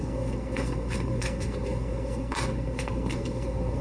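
Tarot cards handled and shuffled in the hand: a few soft card clicks, with one sharper snap about two and a half seconds in.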